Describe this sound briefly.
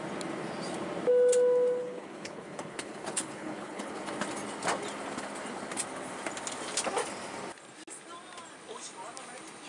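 Steady cabin noise of an Airbus A320 taxiing, its two CFM56 engines at idle under a low hum.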